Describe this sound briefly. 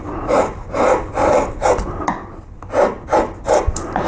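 A flat No. 3 carving gouge pushed by hand through wood in short slicing cuts across the grain, levelling a carved background.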